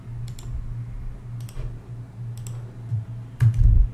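Computer mouse clicks: pairs of short, sharp clicks about a second apart, with a louder cluster of clicks and a low thump near the end, over a faint steady low hum.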